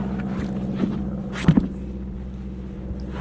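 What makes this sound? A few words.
engine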